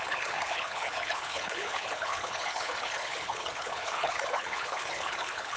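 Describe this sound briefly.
Running stream babbling steadily, an even rush of water.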